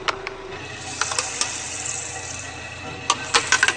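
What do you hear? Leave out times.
Hard plastic toys cracking and crunching under a car tyre as it rolls over them. The sound comes in about six separate bursts of sharp crackling, each a few crushes long.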